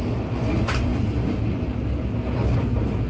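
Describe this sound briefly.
Train running through a station over switches, heard from the cab: a steady low rumble and hum, with irregular sharp clicks and knocks of the wheels crossing points and rail joints.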